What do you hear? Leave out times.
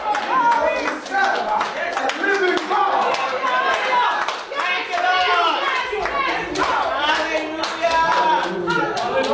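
Church congregation clapping steadily while many voices call out together in praise.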